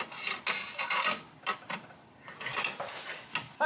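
Irregular metallic clicks and taps of a socket tool working loose the last transmission-to-engine bolt on a BMW X5 manual gearbox, a few at a time with short gaps between.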